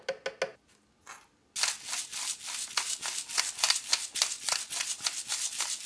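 A few light clinks as spoonfuls of ground spices are tipped into a blender jar. Then, about one and a half seconds in, a pepper mill starts grinding black pepper over the jar: a steady run of rapid, dry crunching ticks.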